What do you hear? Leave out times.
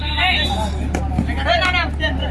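Players' and onlookers' voices calling and shouting during a kabaddi raid, with a few short high squeaks, over a steady low hum.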